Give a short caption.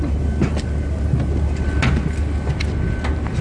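Footsteps on steel diamond-plate stairs: sharp, irregular metallic knocks over a steady low rumble.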